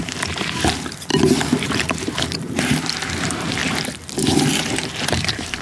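Chopsticks stirring a bowl of saucy wheat rice-cake tteokbokki and chopped scallions: wet, crackly stirring of rice cakes in thick sauce, in several strokes with short pauses between them.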